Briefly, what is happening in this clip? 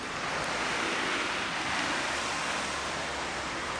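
Road traffic passing on the street.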